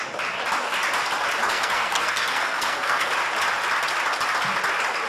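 Audience applauding: many hands clapping together in a dense, steady patter that starts up suddenly and keeps going.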